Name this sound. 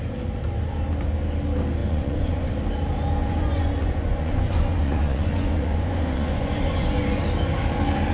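engine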